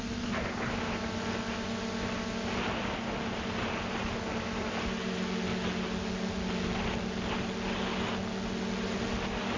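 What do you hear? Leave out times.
Drone's electric motors and propellers buzzing steadily in flight, heard from the camera on board, over a hiss of rushing air. The pitch dips and rises a little now and then.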